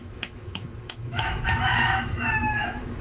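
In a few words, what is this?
rooster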